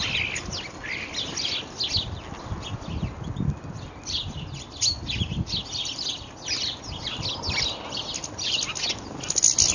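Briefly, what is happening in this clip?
House sparrows chirping in a steady, busy chatter of short chirps, with wingbeats as birds fly on and off a seed feeder.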